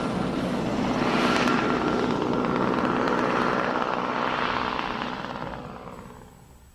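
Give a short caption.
Helicopter engine and rotor running, loud and steady with a high whine over a low drone.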